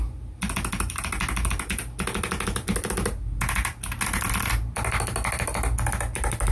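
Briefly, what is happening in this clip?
Typing on a COX Galleon aluminium mechanical keyboard fitted with NovelKeys x Kailh Box Jade thick clicky switches: a fast, dense stream of sharp clicks.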